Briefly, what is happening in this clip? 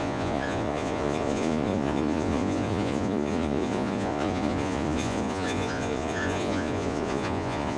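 A 1949 type N two-axle tram running, heard from inside the cab: a steady rumble and rattle of the wheels on the rails.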